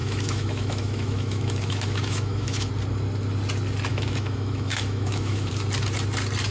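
Hands pressing and spreading oiled bread dough on parchment paper in a metal baking tray: soft rustling and light dabs, with a few faint clicks. A steady low hum runs underneath.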